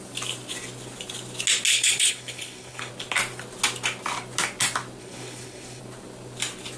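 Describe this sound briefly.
Large plastic building blocks clicking and clacking as they are handled and pressed onto one another, in scattered clusters of sharp clicks with pauses between. A faint steady low hum runs underneath.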